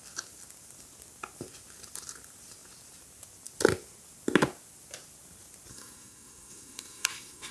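A sticker packet being torn open by hand: faint crinkling, then two louder rips about three and a half and four seconds in, followed by a few light clicks and rustles as the stickers come out.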